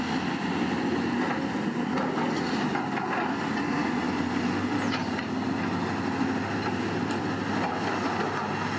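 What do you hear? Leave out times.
Diesel engine of heavy earthmoving machinery running steadily and loudly.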